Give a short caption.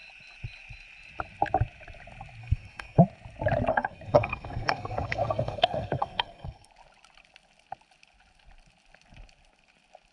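Underwater sound on a freediving spearfishing dive: a steady whine with scattered knocks and clicks.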